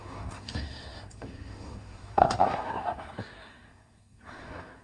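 A man sighs heavily about two seconds in, over a faint low hum.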